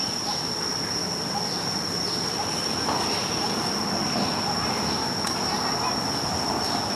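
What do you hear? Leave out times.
Insect droning in the surrounding forest: one steady, high-pitched tone that holds without a break.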